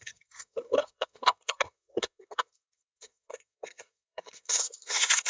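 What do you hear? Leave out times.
Light clicks and knocks of hard plastic kit being handled.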